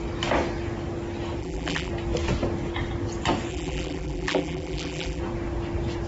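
A kitten biting and pawing a wand toy's tinsel ball, making faint, irregular sharp clicks about once a second over a steady low hum.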